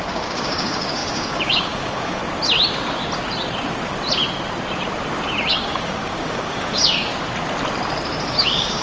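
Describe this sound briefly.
Fast river rapids rushing steadily.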